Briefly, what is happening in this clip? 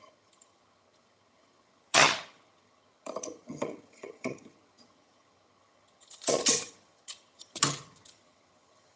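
Hand tools working on a Stgw. 57 steel trigger housing held in a vise during disassembly.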